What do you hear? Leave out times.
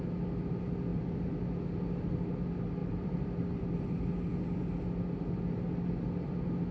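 Steady in-cabin drone of an Airbus A320-214 in flight, heard from a window seat over the wing: the CFM56 engines and airflow make a constant rushing noise with a strong low hum running through it.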